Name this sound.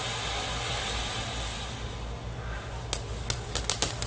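firework fountain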